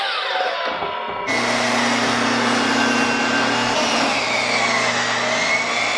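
A DeWalt miter saw's whine falling as the blade winds down after a cut, then, about a second in, a portable table saw running steadily as a long board is ripped along its fence.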